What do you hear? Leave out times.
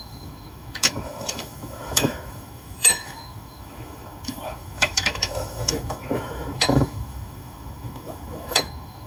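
Scattered metallic clicks and clinks from a socket and long-handled wrench turning the cylinder head bolts of a Rover K-series engine through their final half-turn of tightening. The clicks come at uneven spacing.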